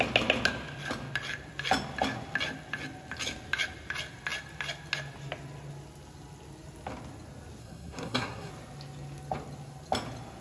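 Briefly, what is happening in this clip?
Metal spoon scraping and clinking against a clay mortar while scooping akara bean batter, with spoonfuls of batter dropping into hot oil and sizzling.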